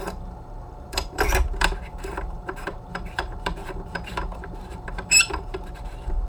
Sound effects > Other mechanisms, engines, machines
COMAv-Blue Snowball Microphone, MCU Projector, Film, 8mm, Super 8, Focus Lens, Unscrew, Screw Nicholas Judy TDC
Bell and Howell 8mm-Super 8 film projector focus lens being unscrewed and screwed with squeaks.
8mm, Blue-brand, Blue-Snowball, film, film-projector, focus-lens, foley, projector, screw, squeak, super-8, unscrew